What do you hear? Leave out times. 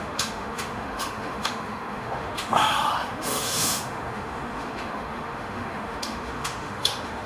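Wet mouth sounds of a person eating raw oysters in chili sauce: scattered short smacking clicks.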